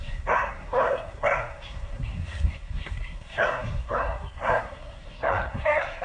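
A dog barking repeatedly in runs of three or four barks, about two barks a second, with a short pause between runs.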